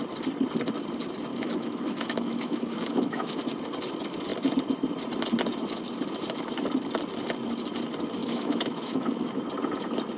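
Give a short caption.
Small dog eating wet dog food from a stainless steel bowl: quiet, quick licking and chewing, with many small clicks of tongue and teeth against the metal.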